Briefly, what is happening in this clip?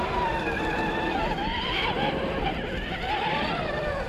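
Scale RC rock crawler's electric motor and gear drive whining, the pitch wavering up and down with the throttle as it crawls over rock, over a low rumble.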